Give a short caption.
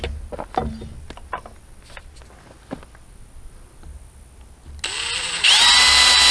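Electric drill boring a hole into a thick wooden board in two runs.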